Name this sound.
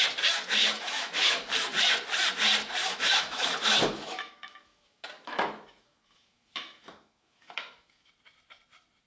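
hand saw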